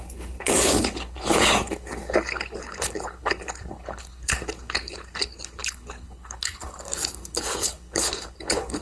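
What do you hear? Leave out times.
Close-miked eating sounds.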